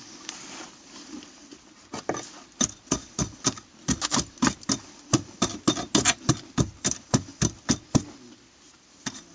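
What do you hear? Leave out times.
Hands pulling at foil-wrapped chimney-pipe insulation and charred debris between wooden joists: rustling and crinkling.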